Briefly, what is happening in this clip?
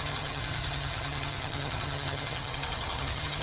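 Dacia Sandero's 1.2 litre D4F petrol engine running steadily.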